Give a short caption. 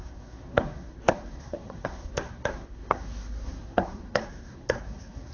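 Chalk writing on a blackboard.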